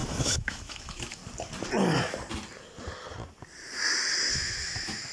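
A man's short groan, falling in pitch, about one and a half seconds in, then a long breathy hiss near the end: frustrated sounds while a video stalls on buffering.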